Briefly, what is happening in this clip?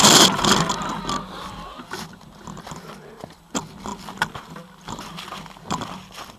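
Mountain bike ridden fast over a rough forest trail: a dense clatter of rattling and tyre noise.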